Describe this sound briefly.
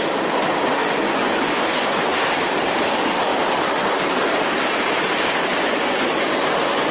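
Rail tank cars of a CSX freight train rolling past: a steady clatter of steel wheels on the rails, with faint thin wheel squeal coming and going.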